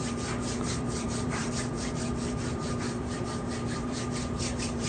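Hands rubbing together palm to palm in a quick, even series of strokes, over a steady low hum.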